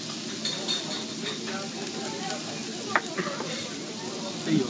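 Beef tongue and chopped green onions sizzling steadily on a tabletop yakiniku grill, with a sharp click about three seconds in and another near the end.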